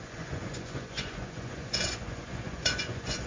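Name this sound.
zebra finch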